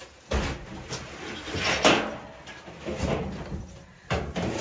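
Knocks and bumps of equipment being handled and shifted about: four or so sharp knocks roughly a second apart, with handling noise between them.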